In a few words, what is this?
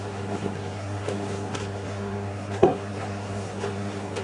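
hum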